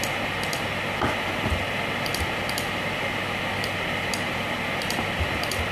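Scattered soft clicks of a computer mouse and keyboard over a steady low room hiss, with one louder tap about a second in.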